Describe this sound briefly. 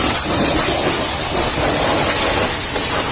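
High-pressure washer lance spraying a continuous jet of water onto a truck's engine and steel chassis frame: a steady, unbroken hiss.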